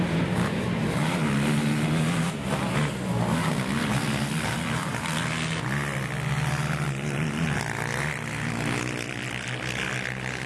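Several racing ATV engines running and revving together, their pitches wavering up and down. In the second half, one engine climbs steadily in pitch, then drops away near the end.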